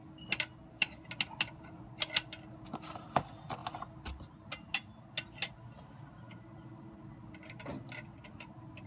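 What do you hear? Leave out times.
Scissor jack being cranked under a ratchet handle to force a stuck transmission drain plug loose.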